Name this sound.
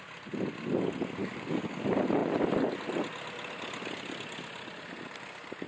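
light aircraft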